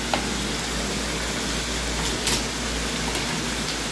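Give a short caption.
Light clicks and taps of metal tongs as fish pieces are moved about in a pan of shredded cabbage.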